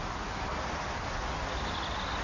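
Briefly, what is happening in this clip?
Outdoor meadow ambience.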